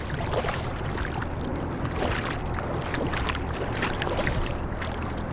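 Water splashing and sloshing in shallow water as a bass thrashes free and swims off, with scattered small splashes over a low steady rumble.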